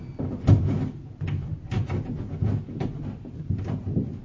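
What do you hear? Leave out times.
Irregular small clicks, taps and knocks of hands fitting a brass retaining clip into the slot of a Moen shower valve cartridge.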